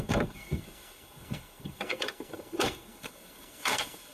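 Fist knocking on a wooden cabin door, the last quick raps right at the start, then a few separate thumps and knocks as the door is opened, the loudest about four seconds in.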